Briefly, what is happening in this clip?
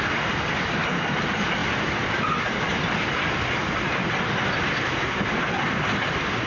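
Loaded container wagons of a long freight train rolling past. The wheels make a steady rolling noise on the rails, with occasional faint clicks.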